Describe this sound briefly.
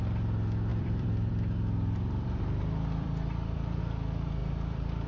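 Engine of a side-by-side UTV running at low trail speed, a steady drone heard from on board.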